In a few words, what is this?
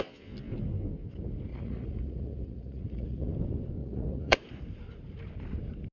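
shotgun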